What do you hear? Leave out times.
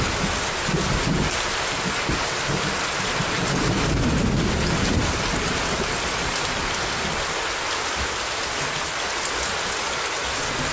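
Steady rain hissing.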